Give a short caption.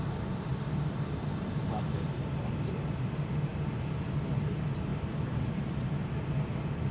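Airliner cabin noise.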